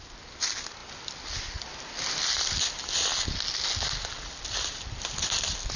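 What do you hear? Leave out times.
Footsteps crunching through dry leaf litter and twigs on a forest floor: irregular crackles and rustles.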